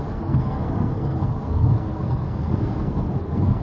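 Car driving at highway speed on a wet road, recorded from inside the cabin: a steady low rumble of road and engine noise that swells and eases a little.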